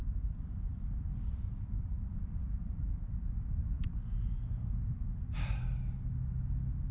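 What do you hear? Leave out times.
Steady low wind rumble on the microphone.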